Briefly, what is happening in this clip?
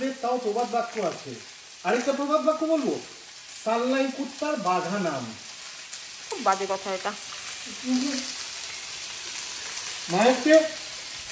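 A man's voice in short phrases with pauses, over the faint, steady sizzle of vegetables frying in a hot wok.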